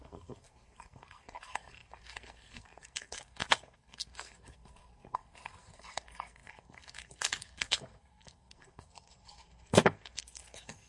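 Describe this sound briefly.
French bulldog biting and chewing raw apple chunks, crisp wet crunches coming irregularly.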